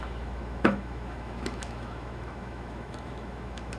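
Small screwdriver knocking against a plastic EC5 connector housing while forcing a connector pin home: one sharp knock about a second in and a fainter one just under a second later, with a few light ticks, over a steady low hum.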